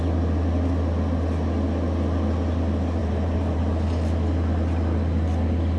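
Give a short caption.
Indian Railways electric locomotive hauling an express train slowly into a platform: a steady loud hum and running noise from the locomotive and its wheels.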